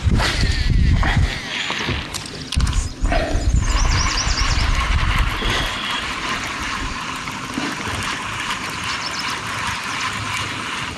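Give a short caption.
Wind buffeting the microphone in irregular low gusts.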